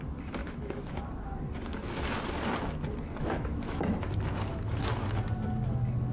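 Crumpled brown packing paper rustling and crinkling in bursts as a cat paws and burrows through it inside a cardboard box. There is a longer rustle a couple of seconds in, and a sharp thump against the box about four seconds in.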